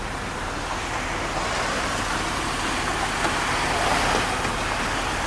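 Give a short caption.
Road traffic on a busy multi-lane street.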